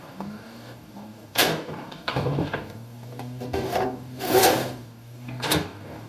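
Oven door of an old cast-iron Malleable range being handled and a sheet pan with a wire rack slid in onto the oven racks: a run of metal clanks and short scrapes, the loudest about halfway through, with the door shut near the end.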